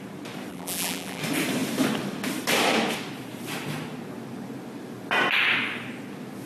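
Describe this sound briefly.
Snooker cue and balls being struck: a handful of sharp, separate clicks and knocks of cue tip on ball and ball on ball, each with a short ringing tail.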